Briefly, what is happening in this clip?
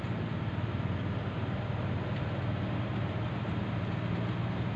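Intercity coach's diesel engine running steadily at highway speed, with tyre and road noise, heard from inside the bus.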